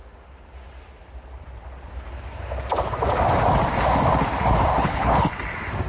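ScotRail diesel multiple unit passing close by at speed: a rising approach, then a sudden loud rush of wheels and air for about two and a half seconds with a rapid beat of wheel thumps, easing off as the train goes by.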